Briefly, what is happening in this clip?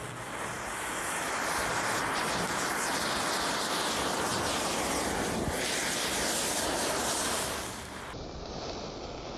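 Match heads igniting one after another along a row of upright matches, a continuous crackling hiss.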